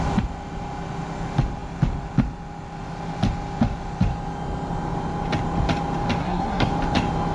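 Engine idling steadily, with scattered knocks and clicks from handling gear while the planter is loaded with seed.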